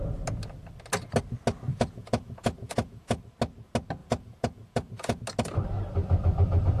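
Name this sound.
engine cranking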